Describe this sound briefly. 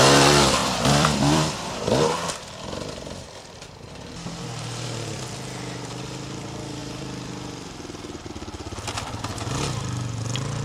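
Dirt bike engines in an enduro race.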